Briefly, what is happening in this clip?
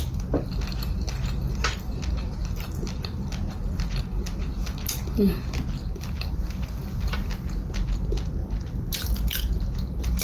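Close-up chewing and biting of sushi topped with fish roe: wet mouth sounds with many small, irregular crunches and clicks.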